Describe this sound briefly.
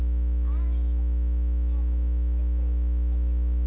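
Loud, steady electrical mains hum in the recording, a deep drone with a stack of higher steady tones above it.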